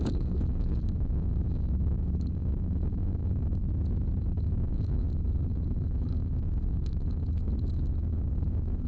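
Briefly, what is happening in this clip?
Car's road noise inside the cabin, picked up by a dashcam: a steady, loud low rumble of engine and tyres at driving speed.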